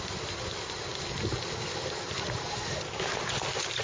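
Wind rumbling on the microphone over small waves slapping a boat hull, with a quick run of faint clicks near the end.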